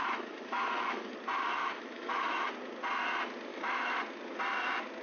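Travel alarm on a Cat CB24B tandem roller beeping about once every three-quarters of a second, each beep short and high. The roller's diesel engine runs steadily underneath as the machine rolls over the print.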